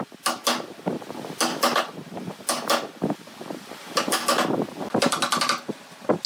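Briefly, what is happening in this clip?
Wooden mallet striking the handle of a wood chisel in quick, irregular runs of taps as the chisel chops into a wooden board.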